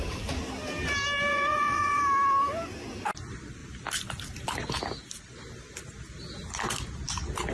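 A cat giving one long meow of about a second and a half, its pitch sagging at the end. After it come a few scattered soft clicks and taps.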